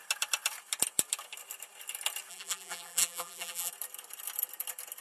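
Screwdriver backing out the screws of an oscilloscope's rear panel: a quick, irregular run of small metallic clicks and scrapes.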